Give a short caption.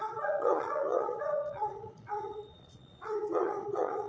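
Dogs barking in a shelter kennel, many short barks in quick runs.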